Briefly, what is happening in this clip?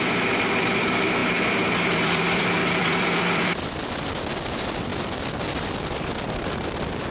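Vehicle driving on the road: a steady engine drone with tyre and wind noise, with no rise or fall in pitch.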